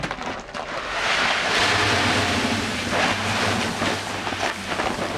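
Whole barley grain pouring from a paper sack into an empty plastic trash can: a steady rushing hiss of kernels hitting the bin, starting about half a second in after a few short rustles.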